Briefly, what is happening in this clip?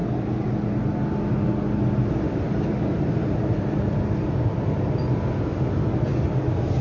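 Steady hum of an MTR M-Train standing at a station platform with its doors open.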